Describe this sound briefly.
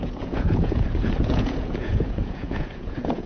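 Mountain bike riding fast down a dry, dusty dirt trail: tyre noise on the ground with frequent sharp rattles and knocks from the bike over bumps, and wind rumbling on the microphone.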